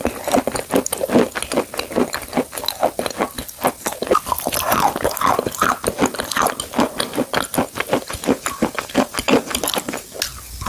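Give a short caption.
Close-up crunching and chewing of a block of chalk coated in edible clay paste.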